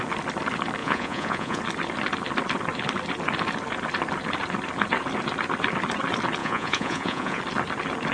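Broth simmering in a pot: a steady bubbling made of many small pops.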